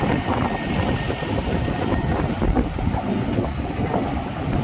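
Diesel trucks running as they drive over a steel deck and ramp onto a ferry: a steady low rumble with scattered knocks.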